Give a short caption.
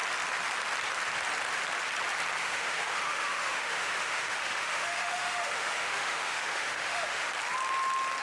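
Audience applauding steadily.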